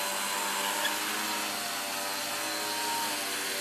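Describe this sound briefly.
Shark upright vacuum cleaner running steadily on carpet, its motor hum wavering slightly in pitch, with a couple of sharp clicks.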